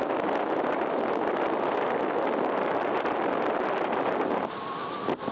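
Wind buffeting the camera's microphone: a loud, steady rush that drops somewhat about four seconds in, with a faint short knock about a second later.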